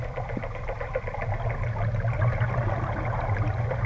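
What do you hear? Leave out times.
Underwater recording with a steady low hum and hiss.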